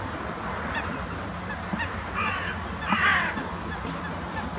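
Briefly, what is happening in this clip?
Wild birds calling across open water.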